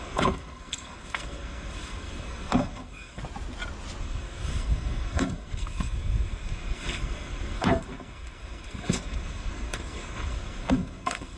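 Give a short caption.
A 6 lb splitting maul striking red oak rounds stood in a tire and splitting them.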